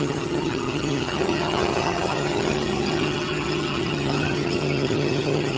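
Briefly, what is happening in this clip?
Mahindra 585 DI tractor's four-cylinder diesel engine running steadily.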